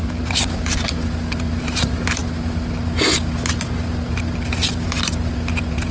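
Cardboard code cards being handled and slid off one another: faint scattered clicks and rustles, one a little louder about three seconds in, over a faint steady hum.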